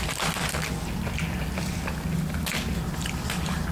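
Close-up mouth sounds of eating crispy curly fries: chewing, with a cluster of crisp crunches in the first second and a couple more later.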